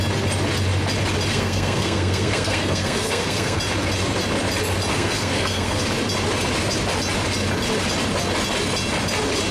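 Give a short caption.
Freight train passing.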